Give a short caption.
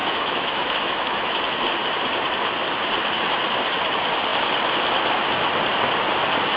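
Märklin model trains running on the layout's track.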